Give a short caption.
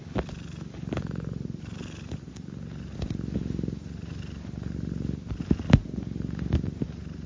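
Domestic cat purring close to the microphone.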